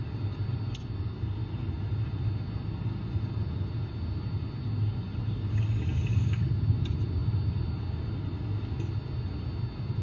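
Steady low rumble, with a few faint short clicks.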